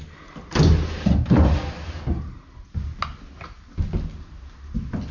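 Wooden knocks and taps from handling a built-in wooden cabinet and closet door while stepping across a hardwood floor: two loud knocks a little under a second apart, about half a second in, then lighter taps and clicks.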